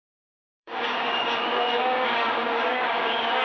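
Stadium crowd noise, with many vuvuzela horns droning and wavering together over the general din. It starts suddenly about half a second in, after silence.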